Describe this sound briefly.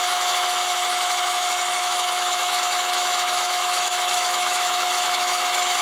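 Metal lathe running steadily with a twist drill in the tailstock chuck drilling into a spinning naval brass gear blank: an even machine sound with a constant tone.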